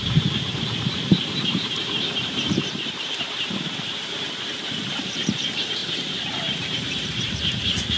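A few soft knocks and handling sounds as a bamboo skewer is worked through a raw whole chicken in a metal basin, over a steady high-pitched outdoor hum.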